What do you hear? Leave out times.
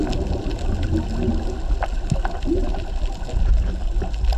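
Scuba breathing recorded underwater.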